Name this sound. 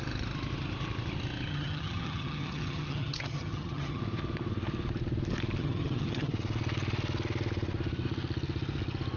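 motor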